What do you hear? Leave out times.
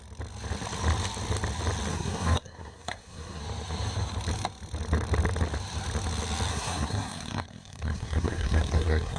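Wind buffeting a bicycle-mounted action camera's microphone while riding, a heavy low rumble with a hiss over it, mixed with tyre noise on rough concrete.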